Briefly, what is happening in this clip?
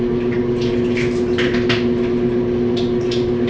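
Aquarium pump humming steadily, with water bubbling and dripping in the tank.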